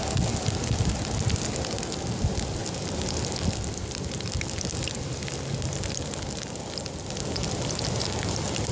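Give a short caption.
Square slices of sausage meat frying in a pan on campfire embers: a steady sizzle dotted with small crackles and pops from the meat and the fire.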